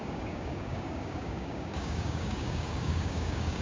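A steady rushing noise with no distinct events, of the kind made by flowing water or wind.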